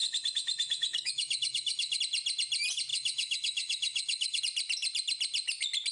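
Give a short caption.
Lovebird singing its ngekek: one long, unbroken, high-pitched chattering trill of very rapid repeated notes that never pauses. This is the 'ngekek panjang' long-duration trill that keepers prize in fighter lovebirds.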